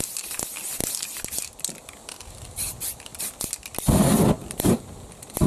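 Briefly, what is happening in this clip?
Aerosol spray paint can hissing as black paint is sprayed over a paper stencil, with small clicks through the spray.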